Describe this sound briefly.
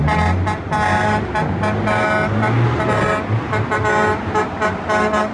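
Truck air horns blown in many short blasts in quick succession.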